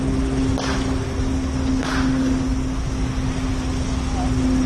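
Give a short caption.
Cricket bat striking the ball in the practice nets.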